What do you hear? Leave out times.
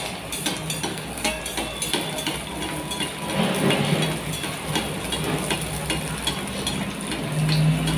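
Sabudana (sago) vadas deep-frying in hot oil: a steady sizzle with dense crackling, while a slotted spoon moves in the pot.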